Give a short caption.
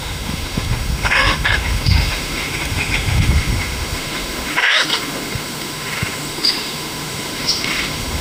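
Acorn woodpeckers calling.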